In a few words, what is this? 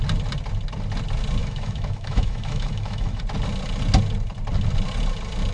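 car engine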